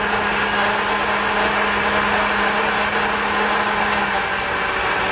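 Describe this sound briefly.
Hamilton Beach glass-jar countertop blender running steadily on its 'blend' setting, its motor whirring as it churns a thick milkshake of milk, banana, peanut butter and chocolate syrup.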